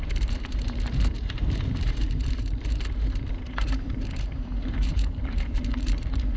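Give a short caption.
Bicycle rolling along a canal towpath: a steady tyre hum with constant small rattles and clicks from the bike, over a low rumble.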